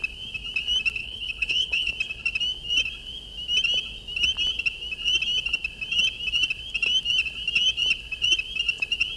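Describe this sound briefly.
A sustained winter chorus of spring peepers and ornate chorus frogs: many frogs calling at once in a dense, steady run of short, high peeping notes, played back from a vinyl record.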